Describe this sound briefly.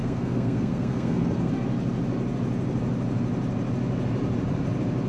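Steady background noise: a constant low hum with an even hiss over it.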